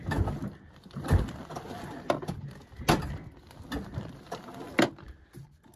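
Sharp clicks and knocks, about five of them roughly a second apart, from the recoil starter and controls of a 1992 Yamaha Bravo 250 single-cylinder snowmobile as it is worked over slowly by hand without starting.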